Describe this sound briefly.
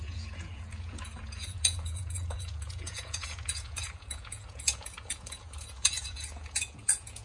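A metal utensil clinking and scraping against an iron skillet as egg is stirred in it, in short irregular taps.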